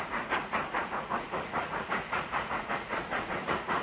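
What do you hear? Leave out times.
Baldwin 2-8-2 steam locomotive working toward the listener, its exhaust chuffing in a quick, even beat over a steady hiss of steam. The beat grows sharper and more distinct as the engine draws nearer.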